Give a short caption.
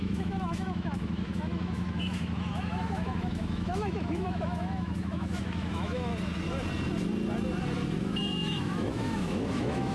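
Motorcycle engine running steadily under way.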